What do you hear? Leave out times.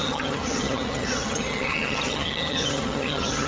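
Forest ambience.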